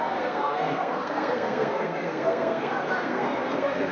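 Audience chatter: many people talking at once in a large hall, a steady babble of overlapping voices.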